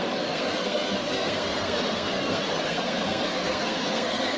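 River water rushing steadily over rocks in a shallow riffle, an even, unbroken rush.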